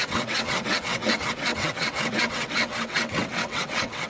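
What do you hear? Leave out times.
Hand saw cutting through wood with quick, even back-and-forth strokes.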